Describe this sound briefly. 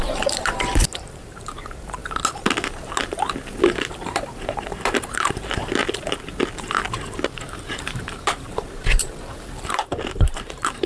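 Close-up biting and chewing of brittle baked clay pot pieces coated in cream paste: a long run of sharp, crisp crunches at irregular spacing, some louder than the rest.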